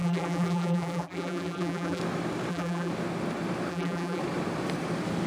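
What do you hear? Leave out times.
Steady indoor store ambience: a constant low hum from running machines and air handling under an even wash of background noise.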